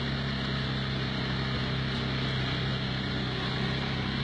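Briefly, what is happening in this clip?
Kymco MXU 500 quad's single-cylinder four-stroke engine running under way on a dirt track.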